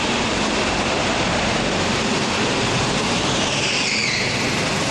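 Mini kart engines running on the track, a steady noisy drone, with a brief high squeal near the start and another about three and a half seconds in.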